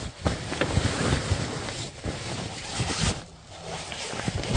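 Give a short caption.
Camping gear being handled and packed: irregular rustling of fabric and tarp with scattered knocks and bumps.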